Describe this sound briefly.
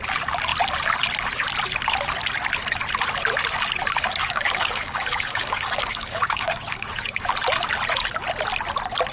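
Steady trickling and splashing of running water, like a small stream, with no break.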